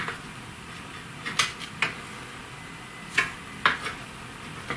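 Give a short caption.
Irregular light clicks and taps, about a dozen, from spinning rods being flexed with their tips pressed against a wall: the rod tips and guides knocking as they are handled.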